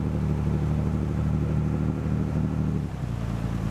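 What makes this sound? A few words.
diesel engine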